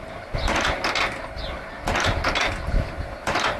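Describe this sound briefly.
C-hook wire-forming machine running.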